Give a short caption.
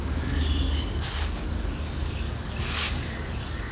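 Birds chirping faintly in the background.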